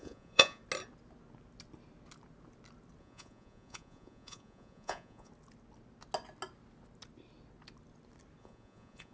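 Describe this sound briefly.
Close-miked eating: chewing and smacking on pork and rice, with scattered sharp clicks of a spoon against the dishes and two short falling hums of "mm".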